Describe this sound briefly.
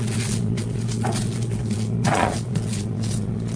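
Hands pressing and patting raw ground beef and pork into a flat patty on wax paper: irregular crinkling of the paper and soft squishing of the meat.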